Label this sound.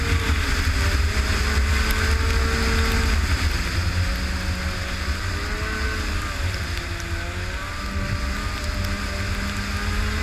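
snowmobile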